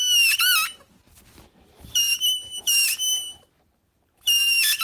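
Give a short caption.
Squeaky tennis ball squeaking as a Caucasian Shepherd puppy chews it. The squeaks are high-pitched and come in about six quick clusters.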